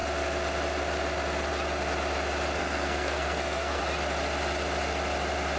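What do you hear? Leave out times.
1999 Bobcat 753 skid steer's four-cylinder Kubota diesel engine running steadily, with a steady engine hum throughout.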